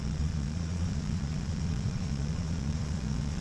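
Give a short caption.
Steady flight-deck noise of an Airbus A320 in flight: a constant low rumble with a faint high hiss above it, unchanging throughout.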